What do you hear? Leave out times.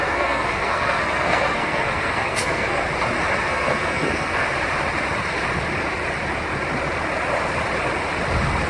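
Combine harvester with a corn header running steadily while harvesting maize, a constant mechanical drone.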